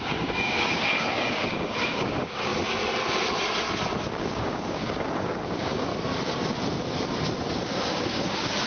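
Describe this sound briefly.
Boeing 787-8's twin Rolls-Royce Trent 1000 turbofans on final approach, passing low overhead with the landing gear down: a loud, steady jet roar.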